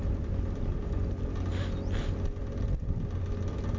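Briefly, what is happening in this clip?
Outboard motor running steadily as the boat cruises, a constant low drone, with occasional wind noise on the microphone.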